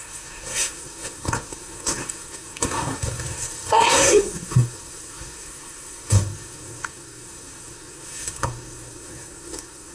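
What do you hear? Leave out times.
Noodle pakoras deep-frying in hot oil in a wok, with a steady sizzle. A metal slotted spoon clinks and scrapes against the pan as the pakoras are turned and lifted out.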